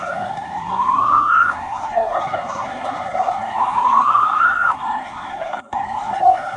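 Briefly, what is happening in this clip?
Emergency vehicle sirens from a passing convoy.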